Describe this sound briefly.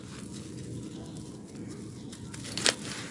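Dry, crumbly red dirt being crushed and broken up between bare hands.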